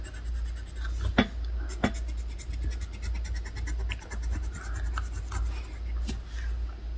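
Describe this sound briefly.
Coloured pencil scratching across paper as an area is coloured in, faint.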